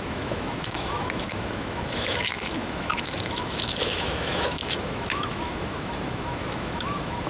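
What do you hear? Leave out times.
Close-up chewing and crunching of fresh lettuce leaves, with many sharp crisp clicks and short crackles as the leaves and peeled boiled eggs are handled.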